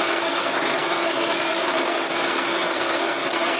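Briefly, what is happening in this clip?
Logan metal lathe running steadily with a constant whine, a four-jaw chuck spinning on its spindle.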